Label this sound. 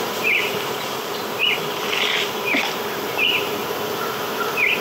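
animal call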